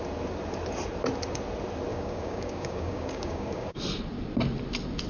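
Small clicks and taps of a plastic car key fob shell and its metal key blade being handled and pressed together, with two sharper clicks, one about one and a half seconds in and one near the end.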